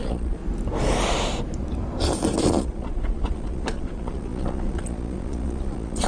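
A person slurping glass noodles in soup from chopsticks, close to the microphone. There are two long, loud slurps about one and two and a half seconds in, followed by smaller mouth noises and clicks.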